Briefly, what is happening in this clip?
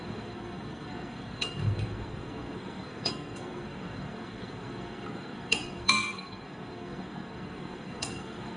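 Metal chopsticks clinking against a ceramic bowl: about seven separate light clinks, each with a brief ringing tone.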